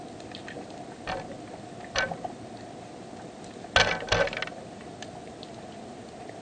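Underwater recording: faint steady hiss with a few scattered clicks, then a short cluster of louder clicks and knocks about three and a half seconds in.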